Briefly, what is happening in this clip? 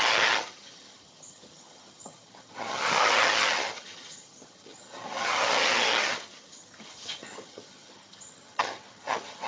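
Five long scraping strokes of a hand tool dragged across an oak tabletop, lifting off old finish softened by chemical stripper. Two sharp clicks come just before the last stroke.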